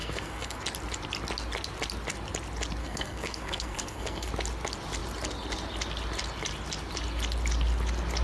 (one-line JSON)
{"title": "Purkyňova, Hodonín, Česko - Cat drinks watter", "date": "2020-04-18 12:31:00", "latitude": "48.86", "longitude": "17.14", "altitude": "175", "timezone": "Europe/Prague"}